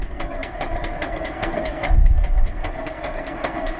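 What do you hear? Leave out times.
Circular linker (kettle machine) running as it chain-stitches the knitted edges together on its needle dial: a rapid, even clicking.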